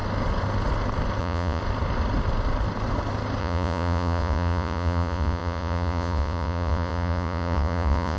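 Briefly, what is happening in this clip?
BMW G310 GS single-cylinder engine running at a steady cruise on a dirt track, mixed with a steady rush of wind and tyre noise.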